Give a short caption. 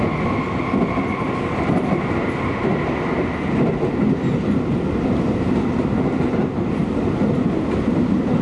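Seibu Railway commuter train running along the line, heard from on board: a steady rumble of wheels on rails and motors.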